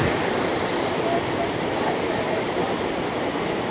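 Ocean surf breaking on a beach, heard as a steady, even rush of waves.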